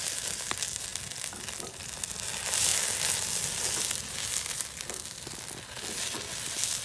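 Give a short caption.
Food frying in a skillet over a campfire, the pan flaring up in flames and sizzling loudly.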